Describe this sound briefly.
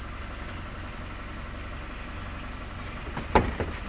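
Pickup truck engine running with a steady low rumble, under a constant high buzz of insects.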